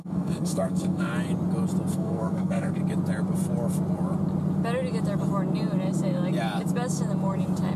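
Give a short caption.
Steady engine and road drone inside a moving car's cabin, with a voice heard over it at times.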